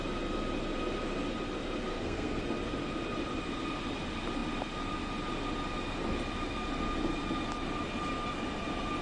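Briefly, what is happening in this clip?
Osaka Monorail straddle-beam train running, heard from inside at the front: a steady rumble of its rubber tyres on the concrete beam with an electric motor whine. The whine holds steady.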